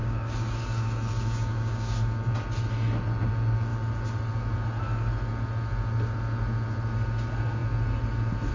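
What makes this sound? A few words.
hum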